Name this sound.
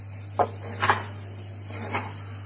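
spatula stirring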